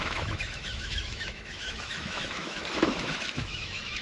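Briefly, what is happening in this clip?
A hooked bass splashing and thrashing at the surface through matted grass as it is reeled toward the boat, in several bursts.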